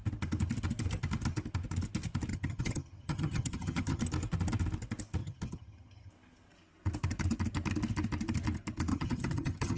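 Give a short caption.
Fast typing on a computer keyboard, a dense run of key clicks broken by short pauses.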